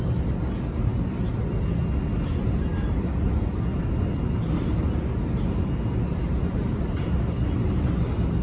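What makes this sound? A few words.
vehicle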